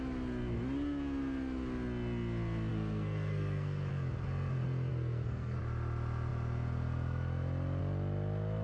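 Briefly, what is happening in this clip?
1999 Suzuki SV650S's V-twin through an Akrapovic full exhaust, pulling hard through the gears.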